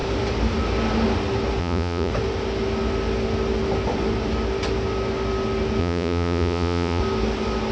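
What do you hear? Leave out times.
JR 201 series electric commuter train running, heard from inside a passenger car.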